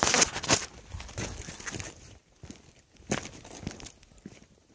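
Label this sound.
footsteps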